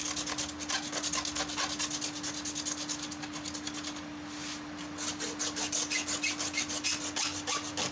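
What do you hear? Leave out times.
Scrubbing and scraping strokes on the slatted plastic grille of a room air cooler, in quick runs broken by short pauses, while the grille is cleaned of dirt. A faint steady hum lies underneath.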